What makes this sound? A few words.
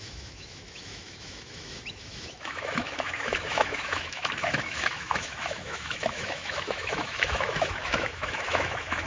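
dog splashing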